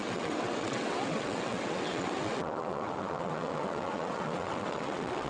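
Shallow rocky river rushing over stones and small rapids, a steady, even rush of water.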